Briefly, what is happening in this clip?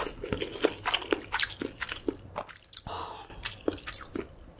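Close-miked chewing of crunchy fresh kimchi (geotjeori).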